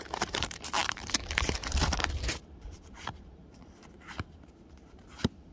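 Foil wrapper of a Pokémon card booster pack being torn open and crinkling for about two and a half seconds, then a few faint ticks as it goes quiet.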